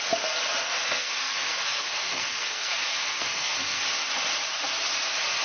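Chicken pieces frying in a nonstick pan, a steady sizzle, as the rest of the marinade goes in and the pieces are stirred with a wooden spoon, with a few small knocks of the spoon on the pan.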